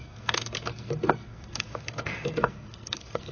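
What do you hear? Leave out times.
Hydraulic bottle jack being pumped by hand under a heavy load, with many sharp, irregular clicks and cracks as the wooden post and timbers under the jack creak and begin to split under the pressure.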